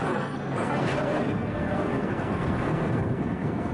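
Steady city street traffic noise, with a large bus's engine running close by in the later part.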